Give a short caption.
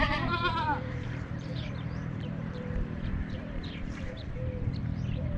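Desi goats bleating: about ten separate bleats, each rising and falling in pitch, some close together in pairs, over a steady low hum.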